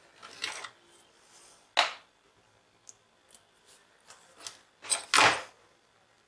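Scattered light clicks and rustles of heat-shrink tubing and small parts being handled, with a sharper click about one and a half seconds in and a louder brief rustle near the end.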